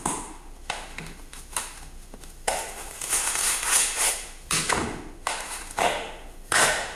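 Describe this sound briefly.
Plastic clicks and knocks as toy kitchen pieces are handled and fitted together.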